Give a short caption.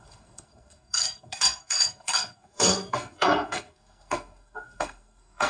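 A metal spoon clinking against a china plate and a stainless steel soup pot: a quick run of sharp clinks as the shredded chicken is knocked off the plate into the pot.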